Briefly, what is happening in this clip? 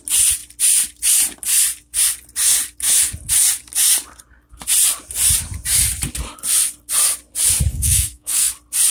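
Plastic trigger spray bottle misting houseplant leaves.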